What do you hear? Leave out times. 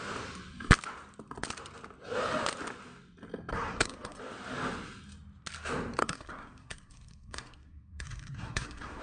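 Cardboard and plastic packaging rustling and crinkling as items are lifted out of a box.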